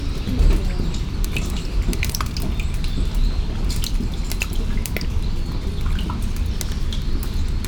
garden, Chishakuin temple, Kyoto - rain drops onto stones and rainwater
gardens sonority
veranda, wooden flour, steps
1 November 2014, 11:01